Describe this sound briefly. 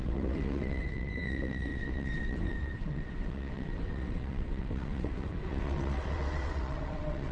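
A freight train of hopper cars rumbling and clattering past close alongside on the next track, heard from a moving passenger train. Steel wheels squeal high several times.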